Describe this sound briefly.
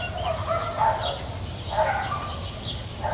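Small birds chirping continuously.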